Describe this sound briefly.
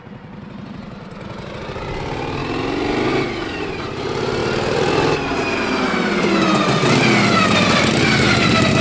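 1963 Harley-Davidson Panhead V-twin motorcycle being ridden past, its engine pitch rising and falling with the throttle.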